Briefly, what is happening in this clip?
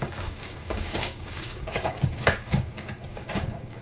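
Plastic shrink-wrap crinkling and cardboard rustling as a sealed hobby box of baseball cards is torn open by hand and its foil-wrapped packs are pulled out and set down. The sound is an irregular run of crackles and taps.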